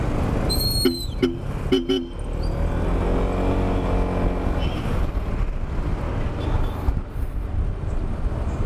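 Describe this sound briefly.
Bosch Europa twin-tone horn on a Yamaha XMAX scooter giving short beeps.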